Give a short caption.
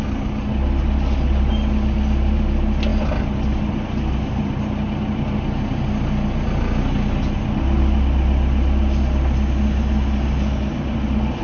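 Doosan DX55 mini excavator's diesel engine running steadily under working load as the machine digs rubble and swings to load a dump truck.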